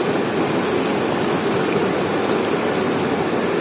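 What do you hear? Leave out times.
Chenab River white water rushing over and around boulders in a shallow rapid: a steady, even rush of water.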